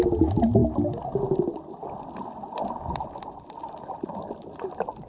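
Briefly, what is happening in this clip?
Muffled water sloshing and gurgling, picked up by an action camera in its waterproof housing while snorkeling.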